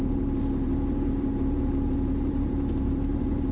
Sound effects > Vehicles
2005 New Flyer D40LF bus idling #1 (MiWay 0552)
I recorded the idling engine of a Mississauga Transit/MiWay bus. This is a recording of a 2005 New Flyer D40LF transit bus, equipped with a Cummins ISL I6 diesel engine and Voith D864.3E 4-speed automatic transmission. This bus was retired from service in 2023.